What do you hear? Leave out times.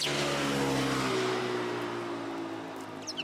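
Eurasian tree sparrows giving short, sharp chirps in scattered clusters as they feed from a hand.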